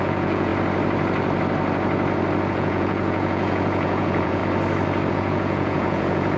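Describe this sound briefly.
Vintage tractor engine running steadily while driving, heard from the tractor itself.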